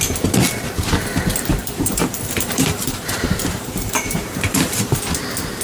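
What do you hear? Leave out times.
A small dog scrabbling in circles around a stool while chasing its leash: irregular clicks and knocks of its paws and the leash against the floor and stool legs.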